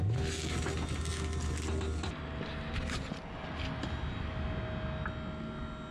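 Fifth-wheel trailer's electric landing jacks, on a Lippert One Touch system, retracting under motor power: a low hum gives way to a steady higher whine about two seconds in. Several sharp clicks and pops come through as the trailer's weight settles onto the truck's hitch.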